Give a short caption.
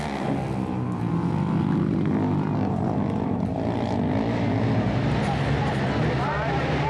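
Several racing quads' engines revving through the gears, their pitch repeatedly winding up and dropping back as the quads accelerate down the straights and slow for the turns, with more than one machine heard at once.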